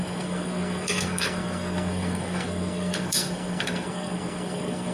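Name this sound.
computer parts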